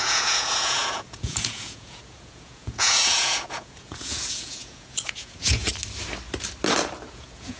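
Chisel-tip highlighter dragged across a paper test card in three scratchy strokes, the third fainter, followed by a few sharp clicks and knocks, the loudest about six and a half seconds in.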